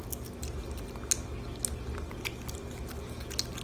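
Capuchin monkey chewing cake: faint, scattered short clicks over a low steady hum.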